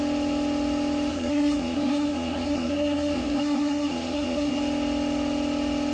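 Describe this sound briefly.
Shop air compressor running steadily: an even, unchanging motor hum.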